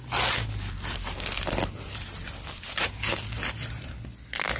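Bamboo sheaths and dry bamboo litter crackling and tearing in a handful of short bursts as a young bamboo shoot is worked free by hand, with the loudest crack near the end as the shoot breaks off at its base.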